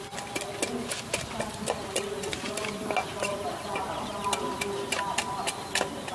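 Kitchen knife tapping and cutting on a wooden cutting board in short, irregular clicks, a few a second, with two louder knocks in the middle.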